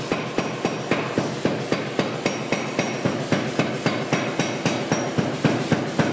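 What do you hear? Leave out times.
Blu Max 110 power hammer hammering a hot steel bar in rapid, even blows, stopping briefly a few times.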